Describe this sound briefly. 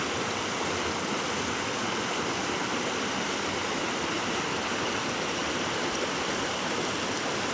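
Shallow rocky river running over boulders in small rapids: a steady rush of flowing water.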